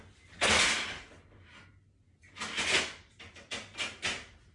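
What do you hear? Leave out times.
Handling noises from clearing a paper jam in an Oki 8432WT printer: about a dozen short scraping, rustling sounds, unevenly spaced, as paper is pulled and parts of the printer are moved.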